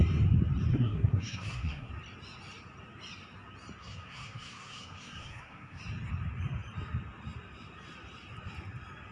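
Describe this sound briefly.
Outdoor ambience.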